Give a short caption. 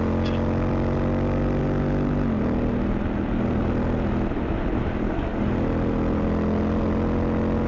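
Motorcycle engine running under way, its pitch climbing as it accelerates and dropping at each gear change.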